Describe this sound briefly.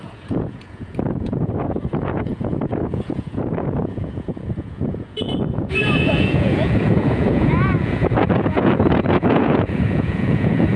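Motorbike ride heard from the pillion seat.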